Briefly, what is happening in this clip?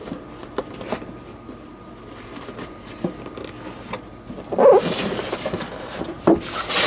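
Cardboard packaging box of a replica lightsaber being handled and opened.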